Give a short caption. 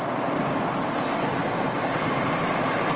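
Electric-hauled container freight train running across a steel girder railway bridge.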